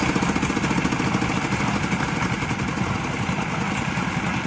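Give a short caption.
Engine of a building-site concrete mixer and bucket hoist running steadily, with a fast, even beat.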